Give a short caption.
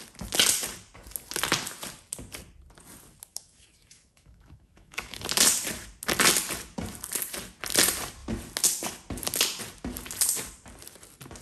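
Glossy slime being pressed, squeezed and stretched by hand against a tabletop: irregular squishing bursts one after another, with a few short pauses.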